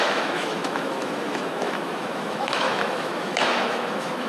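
A baseball smacking into a leather glove: one sharp, echoing pop at the start, then two smaller pops a little under three and about three and a half seconds in.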